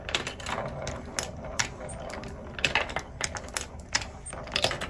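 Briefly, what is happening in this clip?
Wooden marble machine running: 17 mm glass marbles rolling along wooden tracks and clacking against each other and the wood as they drop through the mechanism, an irregular stream of clicks and rattles.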